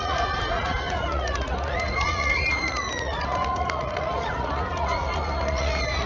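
Children's voices shouting and calling across an open field, several overlapping, with one long high call held for about a second and a half around two seconds in.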